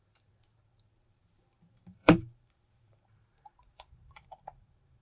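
Glass nail polish bottle being twisted open: one sharp click about two seconds in as the cap breaks loose, then a few small clicks near the end as the cap and brush come out.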